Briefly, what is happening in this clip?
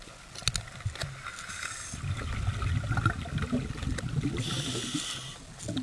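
Scuba diver breathing through a regulator underwater.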